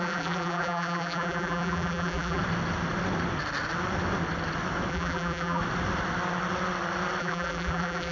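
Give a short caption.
Multirotor drone's motors and propellers running, a steady hum made of several pitches that waver slightly as the motor speeds adjust, over a constant rushing hiss.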